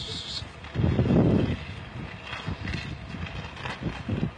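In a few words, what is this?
wind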